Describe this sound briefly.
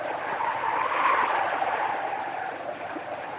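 Wind howling on a film soundtrack.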